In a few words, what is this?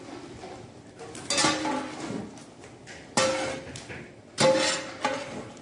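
ladle and pot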